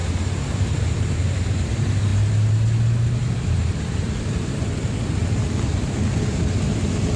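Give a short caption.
Steady low rumble of road traffic on a wet road.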